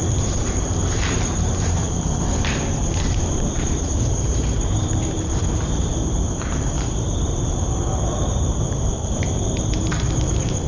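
Steady high-pitched insect chorus with a few scattered footsteps and clicks on a hard floor, over low handling rumble.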